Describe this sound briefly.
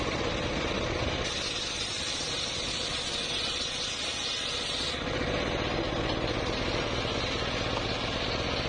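Homemade circular sawmill (srekel) driven by a stationary engine, its blade ripping old mahogany slabs while the engine runs steadily.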